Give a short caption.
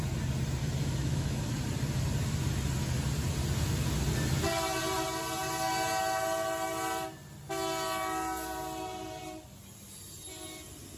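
Norfolk Southern diesel freight locomotive approaching with a low engine rumble building.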